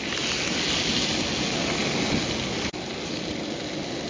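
Steady hiss of a fish fillet frying in a cast iron skillet over a propane camp stove, with wind rumbling on the microphone. The sound drops sharply for an instant about three seconds in, then carries on more quietly.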